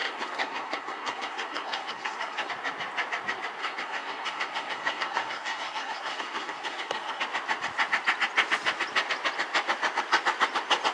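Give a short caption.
GNR N2 class 0-6-2 tank locomotive chuffing as it pulls a train away.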